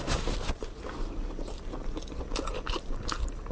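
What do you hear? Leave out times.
Close-miked eating of soy-braised pork hock pulled apart by hand: biting and chewing, with many short wet clicks and smacks.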